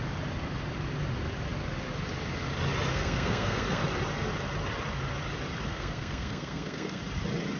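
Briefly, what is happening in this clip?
Small motorcycle engines running on a street.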